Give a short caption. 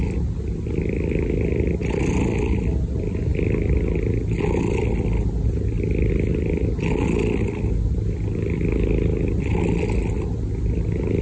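Domestic cat purring continuously while being stroked on the head.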